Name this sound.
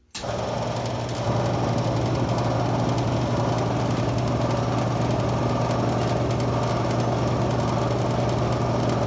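vacuum pump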